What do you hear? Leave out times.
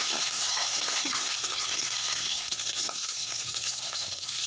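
Food sizzling as it fries in a steel wok, with a steel spatula scraping and clicking against the pan as it is stirred.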